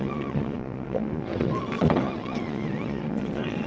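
Steady background noise of a small fishing boat on the water, with one sharp knock about halfway through and a couple of lighter clicks near the end.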